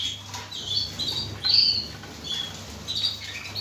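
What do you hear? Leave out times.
A flock of domestic canaries flying loose, giving a busy, irregular stream of short high chirps and calls over the flutter of wings.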